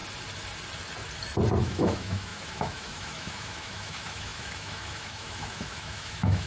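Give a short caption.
Wooden spoon stirring in a steel pot of boiling peas being thickened with rice-flour slurry, giving irregular knocks and clicks against the pot, over a steady sizzle of mushrooms frying in a pan.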